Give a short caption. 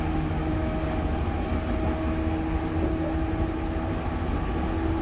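Running sound of a JR East E231-1000 series electric train heard inside a motor car with Hitachi IGBT-VVVF traction equipment.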